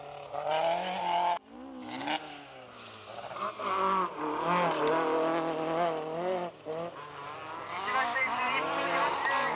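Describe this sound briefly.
Dirt-trial competition car's engine revving hard under load, its pitch climbing and dropping again and again through gear changes and throttle lifts.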